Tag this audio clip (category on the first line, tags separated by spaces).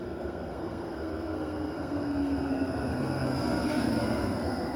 Sound effects > Vehicles
Tram Transportation Vehicle